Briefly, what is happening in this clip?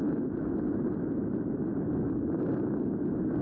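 Steady wind noise rushing over the microphone of a paraglider pilot's body-mounted camera, from the airflow in flight low over the ground.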